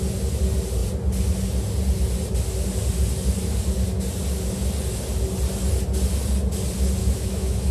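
Compressed-air spray gun hissing as it sprays a glass coating onto a car's paint. The hiss drops out for a split second about five times, over a steady low hum.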